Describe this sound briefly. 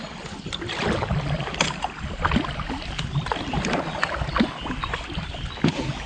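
Double-bladed paddle strokes in an inflatable kayak: the blades dip and splash in the river, with drips and many short sharp clicks over a steady wash of noise.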